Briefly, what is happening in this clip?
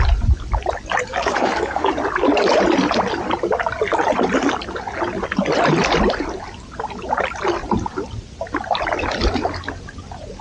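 Kayak paddle strokes in calm water.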